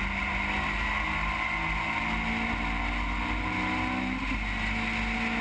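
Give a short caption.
Caterham race car's engine heard onboard at full race pace.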